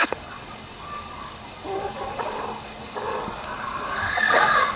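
Two sharp clicks right at the start, then a rooster crowing, the drawn-out call building over about three seconds and loudest near the end.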